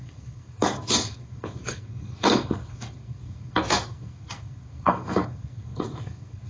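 Light handling noises: about eight short rustles and taps, scattered a second or so apart, of hands working twine and small painted cutouts on a cutting mat.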